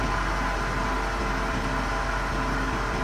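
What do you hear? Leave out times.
Grove TM1500 hydraulic truck crane's diesel engine running steadily, driving the hydraulics as an outrigger beam extends out from the carrier.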